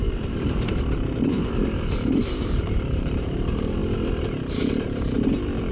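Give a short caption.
Two-stroke enduro dirt bike engines running at rest, with short throttle blips now and then.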